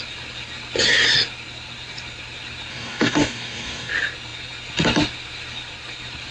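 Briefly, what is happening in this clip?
Computer mouse clicks over near-silent room tone: a handful of short clicks at uneven gaps, each a quick pair of press and release.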